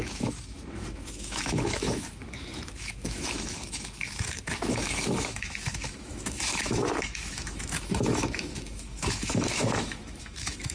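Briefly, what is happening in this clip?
Snap-off utility knife blade scraping the surface of a lump of mokka clay: a run of short, gritty scrapes at an uneven pace, with small bits of clay crumbling off.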